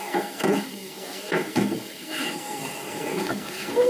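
Plastic baby bathtub knocking against a tabletop as it is tipped and lifted: one sharp knock about half a second in, then two quicker knocks near the middle.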